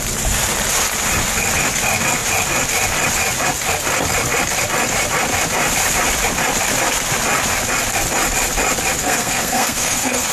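Hand pruning saw cutting through a bamboo culm: quick, even back-and-forth strokes of the blade through the stem, running without a break.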